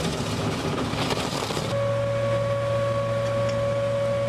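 Hydrodemolition machine's 10,000 psi water jets blasting concrete, a loud rough hiss. About two seconds in it gives way abruptly to the steady drone of heavy truck machinery, a low hum with a clear steady whine.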